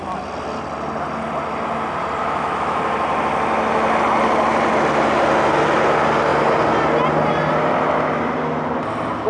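Large Schlüter tractor's diesel engine working under load as it pulls tillage gear across a field. The engine sound grows louder toward the middle and fades again.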